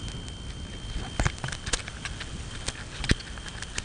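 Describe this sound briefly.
Scattered clicks and crackles of hands handling the airframe, heard over an analog FPV video link's audio with a faint steady high whine.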